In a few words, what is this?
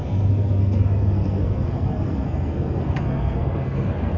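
vehicle engine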